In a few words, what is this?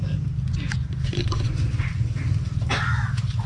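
bird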